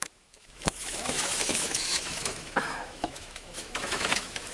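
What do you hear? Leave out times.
Footsteps and brush moving through dry leaf litter and undergrowth: irregular rustling and crunching with many sharp crackles, close to the microphone.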